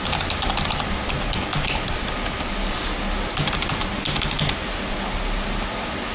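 Computer keyboard typing: a quick run of keystrokes lasting about two seconds, a pause, then a shorter run of about six keystrokes starting about three and a half seconds in.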